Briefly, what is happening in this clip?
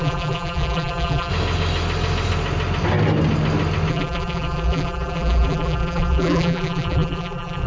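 Caterpillar 320L excavator's diesel engine running steadily.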